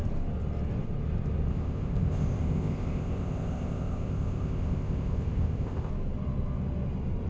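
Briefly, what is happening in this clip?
Volvo B7TL double-decker bus heard from inside the passenger saloon while on the move: a steady diesel engine and road rumble, with pitched drive tones that slowly rise and fall as the bus speeds up and slows.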